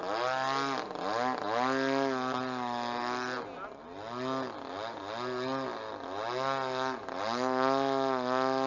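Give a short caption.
Single-cylinder two-stroke DLE-20 gas engine and propeller of a Sbach 342 RC aerobatic plane in flight, running on a chainsaw carburettor. The steady engine note swoops down and back up in pitch several times as the plane manoeuvres.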